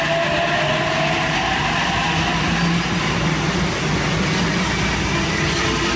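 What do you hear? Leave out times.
Sydney Trains Oscar (H-set) electric train departing and gathering speed past the platform.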